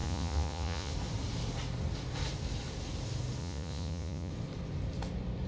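Steady outdoor background noise: a low rumble under an even hiss, with a faint tick about five seconds in.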